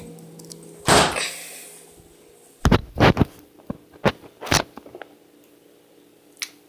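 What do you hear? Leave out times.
Camera being handled and knocked about: a string of sharp knocks and thumps, irregularly spaced.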